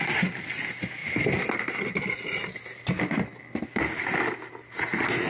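Cardboard puzzle boxes being shuffled and pulled out of a cardboard carton: irregular rustles, scrapes and light knocks of cardboard on cardboard.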